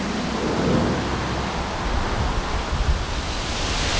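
Wind on the microphone: an uneven low rumble with rustling, and no distinct events.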